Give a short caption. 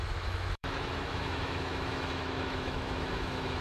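Massey Ferguson 7480 tractor's six-cylinder diesel running steadily under load while it pulls a potato planter and front power harrow through the soil.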